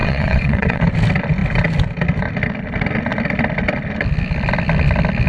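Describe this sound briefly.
Mountain bike descending a dirt trail at speed: wind rumbling on the bike-mounted camera's microphone over the tyre rolling on dirt, with frequent sharp rattles and knocks from the bike over bumps.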